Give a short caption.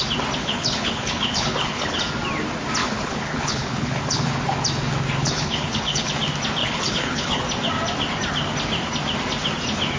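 Forest ambience: a high call pulses rapidly and evenly, over a thin steady high whine from insects.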